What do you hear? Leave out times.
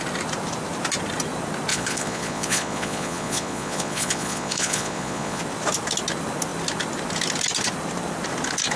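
Ratchet wrench clicking and metal clinks as a clutch pressure plate is bolted down onto a flywheel and a transmission is fitted to its bell housing.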